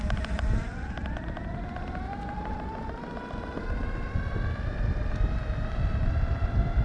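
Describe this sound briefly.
Electric skateboard motor whine over a steady low wheel rumble.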